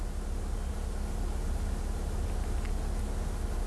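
Steady low rumble with a faint hum underneath, and a single sharp click near the end.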